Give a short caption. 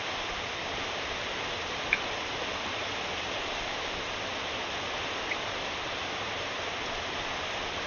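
Steady rush of water pouring out through a fishpond sluice gate into the river.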